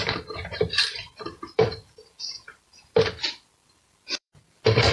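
Wooden dowel being fitted and tightened into the chuck of a small hobby lathe, with the motor off: about half a dozen separate clicks and light knocks with quiet gaps between them.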